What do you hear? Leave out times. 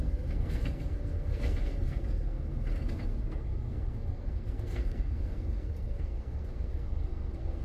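Scania N230 bus's five-cylinder diesel engine running under way, a steady low drone whose note shifts up and down as it pulls and eases, with frequent short rattles and creaks from the bus body.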